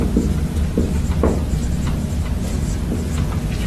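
Marker writing on a whiteboard: a run of short, faint strokes that thin out after the first second and a half.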